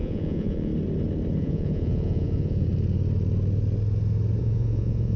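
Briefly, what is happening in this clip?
Simson moped single-cylinder two-stroke engines running on the move, their pitch climbing and falling as they rev and shift.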